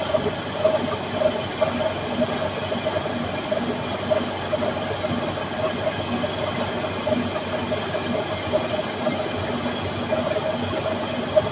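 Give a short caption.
Steady drone of gold-processing plant machinery: an even hiss with a low hum and a constant high-pitched whine, unchanging throughout.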